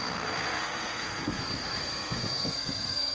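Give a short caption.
Mikado Logo 600 electric RC helicopter in flight: a steady high motor and gear whine over rotor-blade whoosh that swells and fades as it makes passes.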